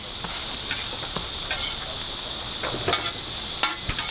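Food sizzling on a hot flat griddle, a steady frying hiss, with scattered clicks and taps of metal cooking utensils.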